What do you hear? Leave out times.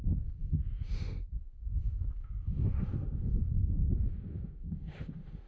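Wind buffeting a helmet-mounted action camera's microphone in uneven gusts, with a climber's heavy breathing heard as short breaths several times.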